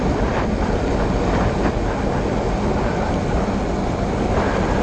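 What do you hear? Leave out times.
Loud, steady wind rushing over the microphone on a fast downhill descent: a deep, unbroken rumble that dips briefly a couple of times.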